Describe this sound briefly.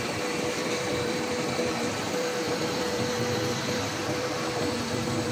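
CNC router with an aggregate head running: a steady rushing, whirring machine noise with a held whine.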